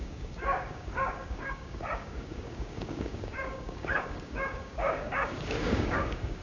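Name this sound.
dog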